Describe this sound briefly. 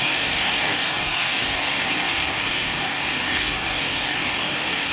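Sawmill band saw running steadily while ripping mango-wood planks, a constant mechanical hum with a hissing edge.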